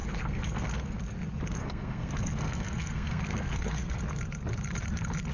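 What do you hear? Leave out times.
Mountain bike descending fast on steep dirt trail: wind rumbling heavily on the microphone over a constant clatter and rattle of the bike and its tyres on the ground.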